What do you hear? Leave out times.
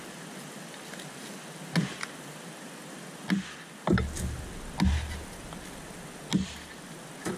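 A restored vintage Evansville axe chopping into a felled log.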